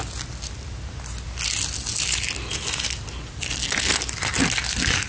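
Clear plastic wrapping crinkling faintly in irregular bursts as a pair of reading glasses is handled in it, with a sharper crackle about four seconds in.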